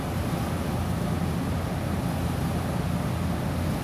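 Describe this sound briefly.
Steady low mechanical hum of rooftop refrigeration equipment running, with no change in level throughout.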